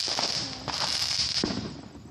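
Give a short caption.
Fireworks going off.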